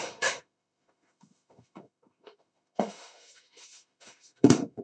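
A pair of casino dice clicked together in the hand, then thrown across a craps table's felt, tumbling for about a second before a sharp knock against the back wall, followed by a few quick clicks as the dice bounce and settle.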